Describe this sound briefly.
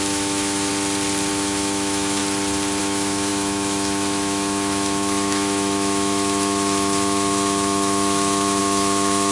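Loudspeaker-driven Chladni plate buzzing at a steady 99 Hz tone with many overtones, under a loud steady hiss of grains bouncing on the vibrating metal plate.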